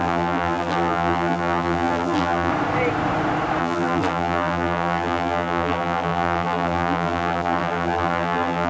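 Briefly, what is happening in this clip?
Steady noise of a kitchen gas wok burner on high flame.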